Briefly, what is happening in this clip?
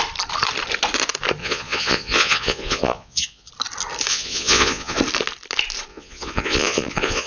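Close-miked crunching and chewing of crispy deep-fried whole chicken, the crackly fried skin breaking between the teeth, with a few short pauses.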